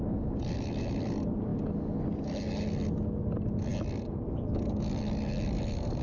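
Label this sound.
boat engine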